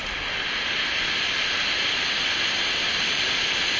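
Surf breaking and washing over a shingle beach: a steady hiss that swells over the first second and then holds.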